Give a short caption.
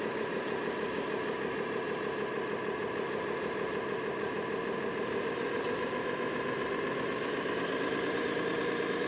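Radio-controlled model construction machines running: a steady mechanical hum with whining tones. It grows louder and rises a little in pitch.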